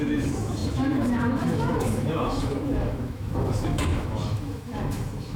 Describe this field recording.
a noisy crowd in the museum of Raudondvaris castle tower